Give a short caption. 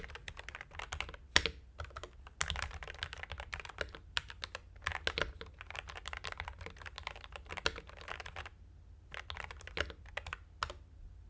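Typing on a Dark Project KD87A mechanical keyboard with lubricated G3Ms Sapphire linear switches.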